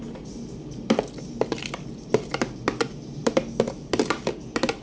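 Irregular sharp clicks and knocks of kitchenware, a few a second from about a second in, as cubed red gulaman is tipped from a plastic container into a stainless steel bowl of fruit salad.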